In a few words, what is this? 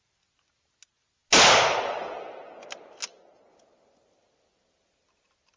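rifle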